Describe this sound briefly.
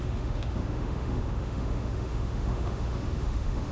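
Wind buffeting the microphone over a steady low motor hum.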